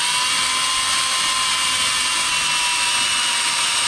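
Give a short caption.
Corded electric drill running with its bit in an aluminium LED light-box profile strip.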